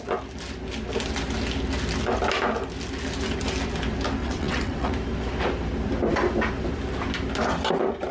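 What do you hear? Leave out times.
Kitchen handling noise: a small knife cutting a slice off a block of cheese on a countertop, and the knife and a metal box grater being set down, making scattered knocks and clinks. A low steady hum runs underneath.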